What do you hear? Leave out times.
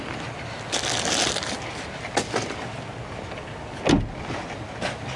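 Scattered clicks and knocks of plastic trim pieces being handled and set down while taking off a Ford Bronco's front grille.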